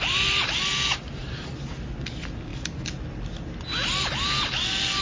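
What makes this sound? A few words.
electric screwdriver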